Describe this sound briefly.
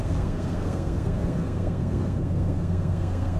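Car on the move: a steady drone of engine and road noise with a low hum.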